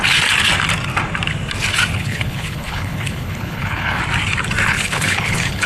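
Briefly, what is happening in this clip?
Cardboard sparkler boxes being handled and wire sparklers slid out of a box: rustling and scraping in several bursts, with a few small clicks.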